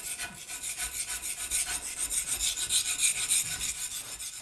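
Hand tools rasping and scraping on stone gravestone slabs, a quick, even rubbing at about five strokes a second that fades near the end.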